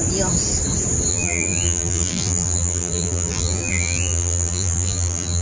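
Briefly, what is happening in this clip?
Insects droning in a steady high-pitched trill.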